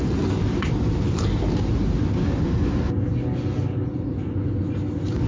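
Steady low background rumble with a faint hum, and a couple of light clicks in the first second and a half from a plastic measuring cup being handled over the rice cooker pot.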